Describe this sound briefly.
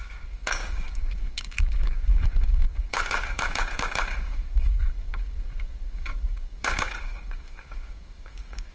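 ZEV ISI Speedgun pistol firing in quick strings.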